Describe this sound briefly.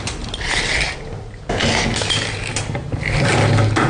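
A tape measure being pulled out and handled over a wooden tabletop: irregular stretches of rubbing and sliding with light clicks, over a steady low hum.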